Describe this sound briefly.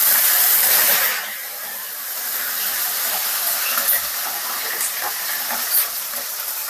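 Chopped onion frying in hot ghee in a kadhai.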